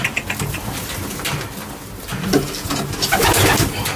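Domestic racing pigeons cooing softly in a small wooden loft, with a short rustle about three and a half seconds in.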